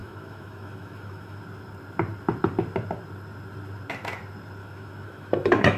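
A quick run of light knocks against a cooking pot, then a glass pot lid clattering as it is set on the pot near the end.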